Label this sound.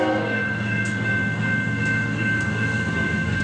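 train horn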